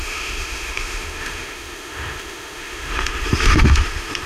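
Snowboard sliding over packed snow with wind buffeting the microphone, then a loud crash into the snow about three and a half seconds in as the rider falls.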